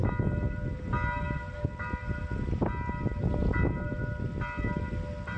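Church bells ringing, one stroke a little more than once a second, each note hanging on under the next, over a steady low rumble.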